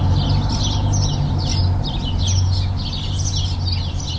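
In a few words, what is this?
birds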